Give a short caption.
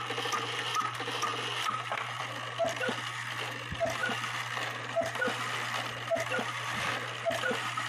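Hubert Herr cuckoo-quail clock's count-wheel movement running after being tripped.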